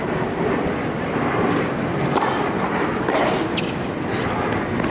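Tennis rally: a few sharp racket hits on the ball, spaced about a second or more apart, over a steady background hiss.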